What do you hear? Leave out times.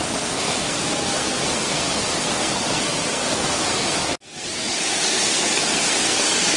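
Whitewater of a waterfall and rapids rushing through a narrow rock gorge, a steady rushing noise.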